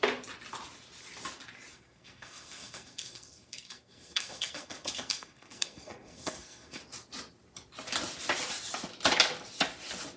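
Paper and card being handled: irregular rustling, crinkling and light taps as a folded greeting card and letters are opened and shuffled on a table, busiest near the end.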